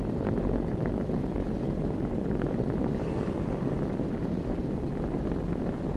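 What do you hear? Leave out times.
Booming sand dune: sand avalanching down the slip face under a descending 4x4 gives off a low, steady drone, mixed with the vehicle's tyres churning through the sand.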